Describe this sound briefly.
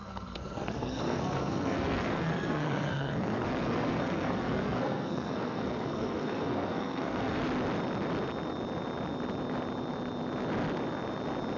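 RC biplane's motor and propeller heard from a camera mounted on the plane.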